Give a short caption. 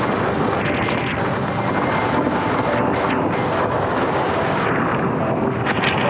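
Wind buffeting a camera microphone and water rushing past a windsurf board planing at speed, a steady roar.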